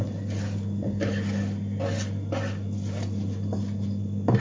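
Chopped onions being swept by hand off a wooden cutting board into a pot: soft, irregular rustling and scraping, with one sharper knock near the end. A steady low hum runs underneath.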